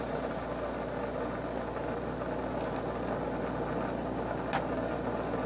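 Glassworking bench torch burning with a steady hiss while glass tubing is worked in the flame. A single sharp click sounds about four and a half seconds in.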